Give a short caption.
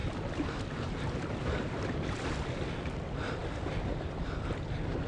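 Wind buffeting the microphone, with sea water and surf washing around it, steady throughout.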